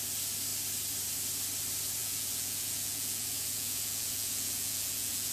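Freshly added potato chips frying in a deep-fat fryer, the oil bubbling up in a steady loud hiss over a constant low hum. A short metallic clink comes at the very end.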